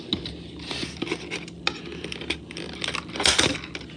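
A stack of football trading cards being handled and shuffled: soft clicks and rustles of card and plastic, with one louder, sharper rustle or tear about three and a half seconds in.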